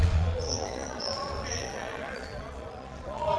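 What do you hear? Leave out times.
Volleyballs being hit and bouncing on a hardwood gym floor: irregular sharp slaps scattered throughout, echoing in a large hall.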